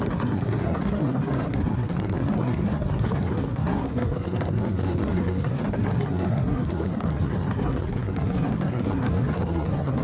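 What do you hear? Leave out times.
Heavy wind buffeting on a handlebar-mounted camera's microphone at motorway speed, over the steady drone of a Triumph Tiger 1050's three-cylinder engine cruising.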